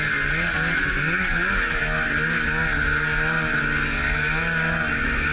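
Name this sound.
snowmobile engine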